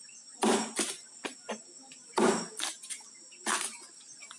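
Three axe blows chopping into the stump of a dead agarwood tree, about a second and a half apart, each followed by lighter clicks of chips and splitting wood. A steady high insect drone runs behind.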